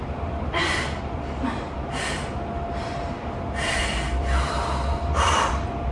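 Hard breathing from exertion during a dumbbell workout: short, sharp breaths roughly once a second.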